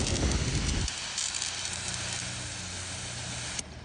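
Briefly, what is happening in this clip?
Hand-held fire extinguisher discharging a mist onto a gas fire: a sudden start.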